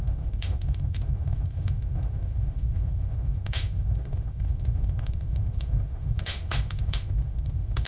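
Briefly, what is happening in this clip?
Wood fire crackling: irregular sharp pops and snaps over a steady low rumble of burning logs.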